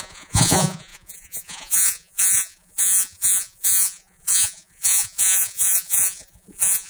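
Aerosol can of Loctite multi-purpose spray adhesive spraying in a quick series of short hissing bursts, about a dozen at roughly two a second.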